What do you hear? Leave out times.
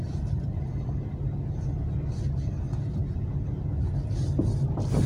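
Dacia Sandero Stepway driving slowly over a snow-covered track, heard from inside the cabin.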